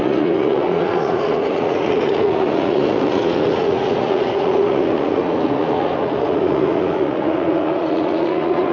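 A pack of short-track race trucks running around an asphalt oval, many engines blending into one loud, steady sound whose several pitches slide slowly up and down.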